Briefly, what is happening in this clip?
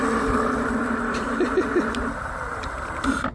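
Fiido TITAN e-bike's electric motor whining under the thumb throttle.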